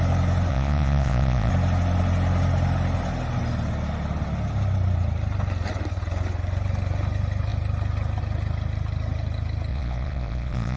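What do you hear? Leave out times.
A 1964 Massey Ferguson 135 tractor engine running steadily as the tractor is driven.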